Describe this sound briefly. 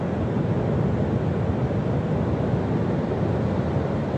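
Surf breaking on a sandy beach: a steady, unbroken rush of waves.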